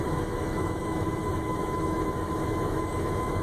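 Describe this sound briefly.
Engine and road noise inside the cab of an emergency response vehicle driving to a call, loud and steady. A faint whine holds one pitch.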